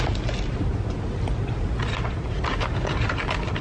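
Scattered light clicks and taps from handling at a plastic seed-module tray, irregular and a few per second, over a faint steady background.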